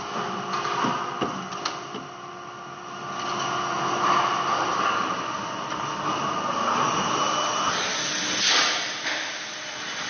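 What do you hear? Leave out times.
Factory machinery running.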